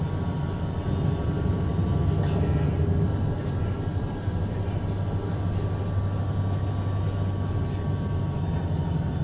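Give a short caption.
Golden Dragon XML6105 plug-in hybrid city bus driving, heard from inside the cabin.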